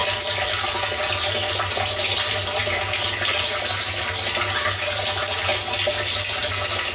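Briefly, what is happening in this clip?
A thin stream of water pouring from an inlet pipe into a partly filled water tank, splashing steadily into the water's surface, with a faint low hum underneath.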